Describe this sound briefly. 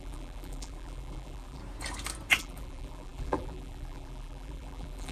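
A stainless steel ladle clinking against a metal pan and a porcelain bowl while soup is ladled out.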